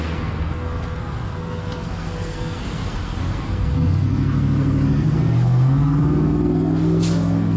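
Street traffic: motor vehicle engines running close by, one growing louder from about halfway through, its pitch rising a little as it pulls away.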